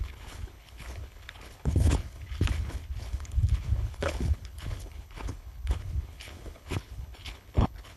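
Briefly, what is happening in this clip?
A hiker's footsteps on a trail covered in fallen leaves, irregular crunching steps over a low rumble.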